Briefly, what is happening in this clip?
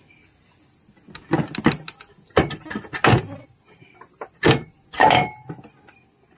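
Two halves of a Honda SP125 engine crankcase being fitted together by hand: a series of metal knocks and clunks as the case parts are handled and pressed into place.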